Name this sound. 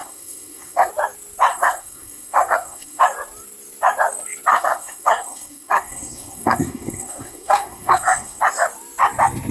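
animal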